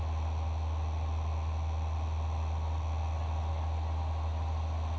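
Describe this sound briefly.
Cessna 172SP's four-cylinder Lycoming IO-360 engine and propeller running steadily at cruise, a constant loud drone heard inside the cockpit.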